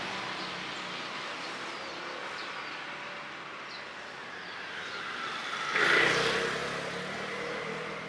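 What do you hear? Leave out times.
Street traffic.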